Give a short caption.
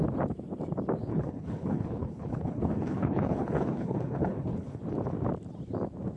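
Wind buffeting the microphone, a loud, uneven rumble that swells and dips.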